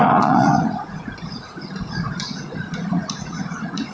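Chalk writing on a blackboard: faint, light, irregular taps and scratches as letters are formed.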